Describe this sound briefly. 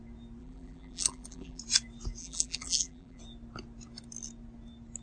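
Handling noise from a leather handbag, its tissue-paper stuffing and gold-tone zipper hardware.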